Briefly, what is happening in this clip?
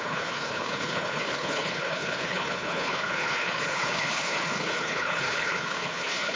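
Airbus A320-214's CFM56 jet engines running as the airliner rolls along the runway after touchdown.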